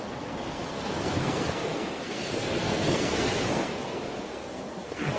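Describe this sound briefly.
Ocean waves breaking and washing in.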